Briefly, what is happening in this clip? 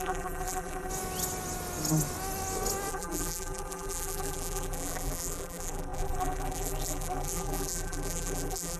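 Flying insects buzzing: a steady, slightly wavering hum over a fast, high-pitched ticking.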